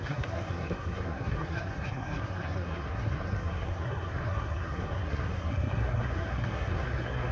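Airbus A320 jet engines at takeoff power during the takeoff roll: a steady low rumble that grows slowly louder as the airliner accelerates toward the listener.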